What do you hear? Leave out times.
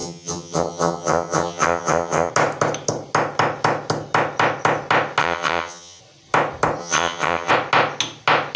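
Pestle pounding green cardamom pods in a small mortar.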